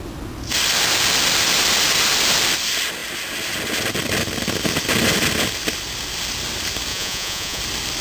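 Estes C6-5 model rocket motor firing: about half a second in it ignites into a loud, steady rushing hiss for about two seconds (the thrust burn), then a quieter crackling hiss through the delay, and near the end a single sharp bang as the ejection charge fires.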